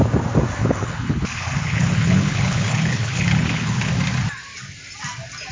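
Road traffic with vehicle engines running close by, a loud low hum that cuts off suddenly near the end to a much quieter background.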